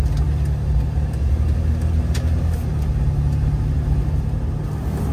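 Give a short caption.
Jeep TJ driving on a city street, heard from inside the cab: a steady low drone of engine and road noise.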